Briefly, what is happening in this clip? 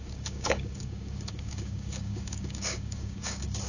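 Small splashes and ticks of water lapping against an outrigger fishing boat's hull, scattered and irregular, over a steady low hum.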